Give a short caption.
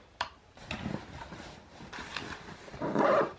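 Handling noise of a fabric backpack being packed by hand: rustling, crumpling and irregular soft knocks.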